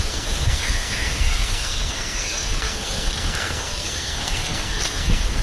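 Chicken and sausage sizzling faintly on a wire grill over hot charcoal, a steady hiss broken by a few sharp crackles from the coals, over a low uneven rumble.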